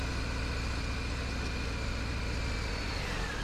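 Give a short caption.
Harley-Davidson Sport Glide's Milwaukee-Eight 107 V-twin running steadily at low road speed through its stock, regulation-restricted exhaust.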